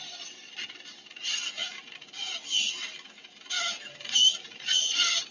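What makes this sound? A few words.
surgical suction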